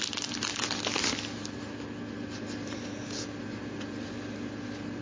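Foil Pokémon booster pack wrapper crinkling and tearing as it is opened, a dense run of crackles lasting about two seconds. After that only a faint steady hum.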